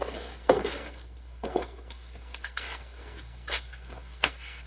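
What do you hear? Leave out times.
Someone rummaging through a box of household goods: irregular knocks, rustles and light clinks of items being moved.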